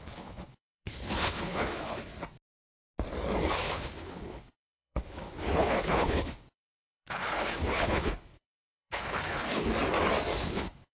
Sound effects > Objects / House appliances
Pencil circular motion
Pencil scribbles/draws/writes/strokes in a circular motion.
draw, pencil, write